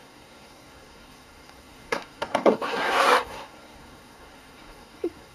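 Close rasping and rubbing on cat fur: a few short rough strokes, then a longer rub about three seconds in, followed by two short clicks near the end.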